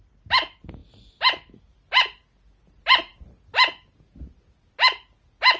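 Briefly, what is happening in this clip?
A sugar glider barking.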